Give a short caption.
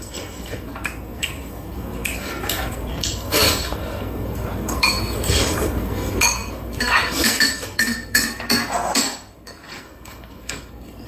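Metal spoons and chopsticks clinking and scraping on ceramic bowls and a frying pan during a meal.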